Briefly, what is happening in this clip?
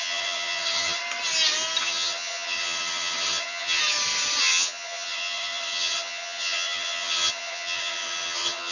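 Thickness planer running with a steady whine while its cutter head shaves rough boards fed through one after another, a rasping cutting noise over the motor.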